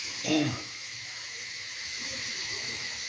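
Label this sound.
hiss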